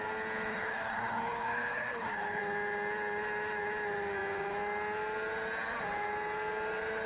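Crosskart's motorcycle-derived engine running hard at high revs, heard from the cockpit, with two quick gear changes about two and five and a half seconds in.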